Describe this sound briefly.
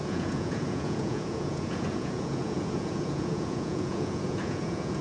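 Steady, loud running noise of machinery in a prestressed-concrete strand production hall.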